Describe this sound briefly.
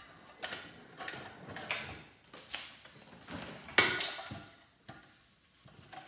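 Hammer driving a screwdriver to pop the steel top cover off a microwave magnetron clamped in a vise.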